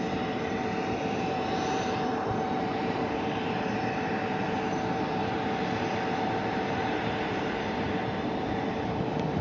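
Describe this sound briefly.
Bombardier CRJ900 regional jet running with a steady jet whine, holding a couple of steady tones, over a gusty low rumble.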